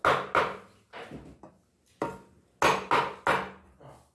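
A long kitchen knife chopping a peacock bass into steaks on a wooden board: a series of sharp chops, about three a second, in two runs with a short pause near the middle.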